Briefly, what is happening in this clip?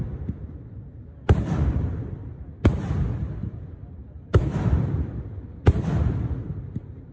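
Kerala temple-festival fireworks (vedikettu).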